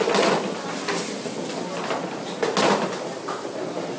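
Candlepin bowling alley clatter: two sharp crashes of balls and pins, about half a second in and again near three seconds, over a steady din from the lanes.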